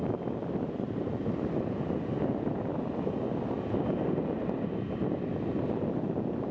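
Wind rumbling steadily on the microphone, with the distant engine noise of a twin-engine jet airliner on final approach beneath it.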